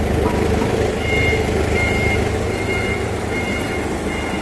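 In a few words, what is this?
machinery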